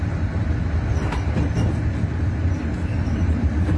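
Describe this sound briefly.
Steady rumble of a moving passenger train heard from inside the coach, with a few faint clicks from the wheels and track.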